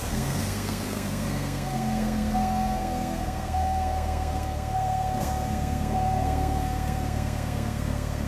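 Chevrolet Malibu engine just started, catching right at the start and then idling steadily. A steady high tone sounds from about one and a half seconds in until near the end.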